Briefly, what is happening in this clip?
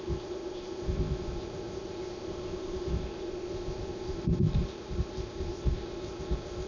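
A steady low electrical hum.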